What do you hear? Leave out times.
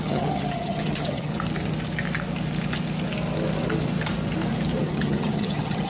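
Whole fish pan-frying in hot oil, sizzling steadily with frequent small crackles and pops over a steady low hum.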